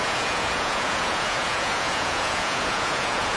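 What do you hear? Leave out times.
F-35B's Pratt & Whitney F135 jet engine and lift fan running at high power in a vertical landing, a loud, steady rush of jet noise.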